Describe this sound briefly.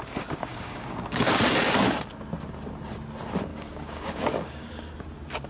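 Cardboard shoe box crushed underfoot.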